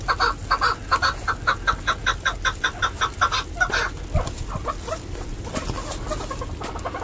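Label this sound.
footsteps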